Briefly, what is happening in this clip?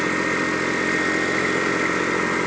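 Compact utility tractor's engine idling steadily.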